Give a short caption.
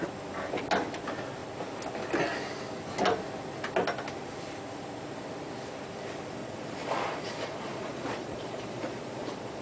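A screwdriver levering and tapping against the mounting-ring lugs of a Badger 1 garbage disposal to twist the stuck unit loose.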